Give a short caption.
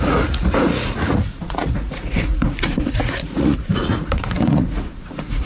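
Rummaging sounds: irregular light knocks, clicks and rustling of things being handled.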